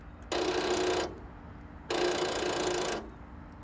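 Troy-Bilt riding mower's electric starter keyed twice on a nearly dead battery: two short buzzing bursts, the second a little longer, as it tries to turn over without the engine catching.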